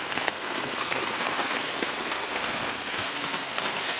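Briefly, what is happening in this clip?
Heavy rain falling steadily on pavement, grass and trees, an even wet hiss.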